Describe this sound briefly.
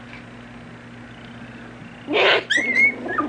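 Young puppy yelping in distress.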